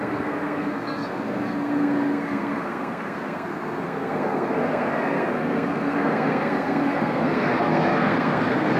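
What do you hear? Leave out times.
Jet airliner on low final approach, its engine noise a steady rush with a faint hum, growing louder as the plane comes closer.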